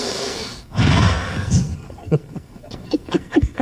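A man miming a drag on a cigarette into a handheld microphone: a drawn-in breath, then a louder breath blown out, followed by a few faint mouth clicks.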